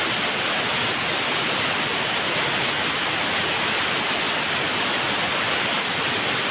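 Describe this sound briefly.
Liquid-oxygen tank trailer venting gas through a valve.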